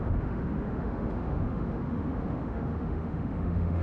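Steady low rumble and hiss of background noise around a parked car, with a low hum growing stronger near the end.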